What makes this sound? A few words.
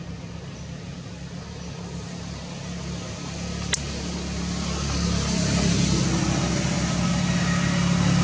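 vehicle engine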